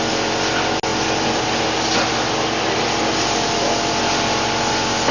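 Steady hiss with an even, multi-toned hum under it. It cuts out briefly about half a second in.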